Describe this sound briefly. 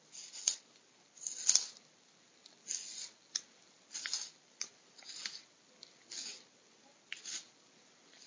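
A pencil being sharpened in a small handheld sharpener.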